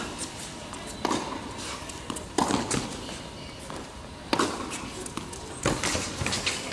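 Tennis ball struck by racquets and bouncing on an indoor hard court during a rally: sharp pops about every second or so, each echoing briefly in the hall.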